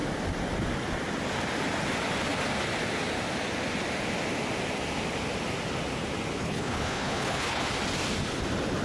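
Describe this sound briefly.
Surf washing onto a sandy beach: a steady rush that swells louder a few times, with wind buffeting the microphone.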